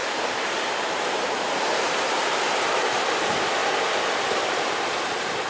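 Ocean surf washing steadily, swelling a little a couple of seconds in.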